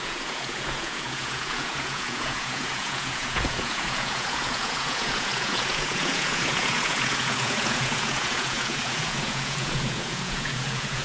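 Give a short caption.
Steady rush of water flowing in a forest stream, with a couple of soft knocks.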